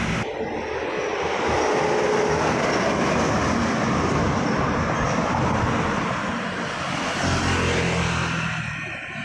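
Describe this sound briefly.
Road traffic passing close by.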